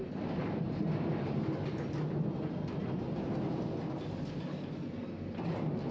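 JCB backhoe loader demolishing a corrugated sheet-metal shop wall: the diesel engine hums steadily under a dense, continuous rattling, scraping and clanking of metal sheets as the bucket pushes them over.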